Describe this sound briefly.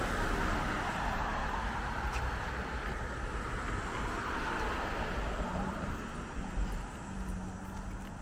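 Street traffic.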